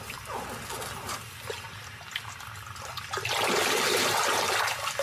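Water splashing and sloshing for about a second and a half, starting about three and a half seconds in, after a quieter stretch.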